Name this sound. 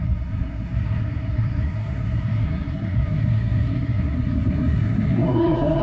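background noise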